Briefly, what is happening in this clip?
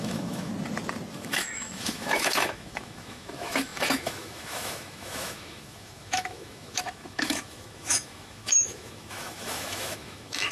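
Sharp metallic clicks and clanks of a tripod-mounted gun being handled by hand, its action and magazine worked, while the noise of the last firing dies away.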